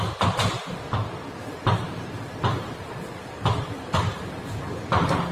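Chalk writing on a blackboard: a string of short, irregular ticks and taps as each stroke of chalk strikes and scrapes the board.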